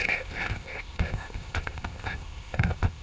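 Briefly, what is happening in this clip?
Car road noise and low wind rumble, heard through a camera mounted on the outside of the car's body, with frequent sharp knocks and rattles.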